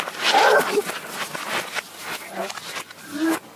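Human voice sounds played backwards, garbled and unlike normal speech. A short, loud rustle at the very start fits a sheet of paper being torn, also played in reverse.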